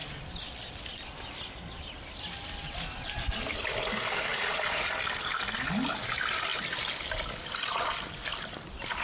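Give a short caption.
Coarse salt scattered by hand over meat and vegetables in a large metal pot.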